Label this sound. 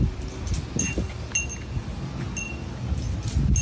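bell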